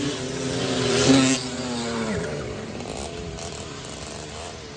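Small two-stroke motorized bicycle engines racing. One passes close and loud about a second in, then its pitch drops away as it goes by, and another engine note keeps running underneath.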